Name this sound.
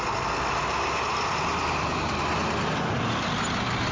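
truck engine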